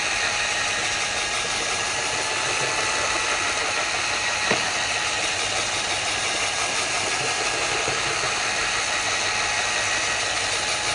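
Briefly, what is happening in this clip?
Handheld drill turning a paddle mixer at a slow, steady speed in a bucket of thinned water-based epoxy primer, a steady motor hum with the churn of the paddle.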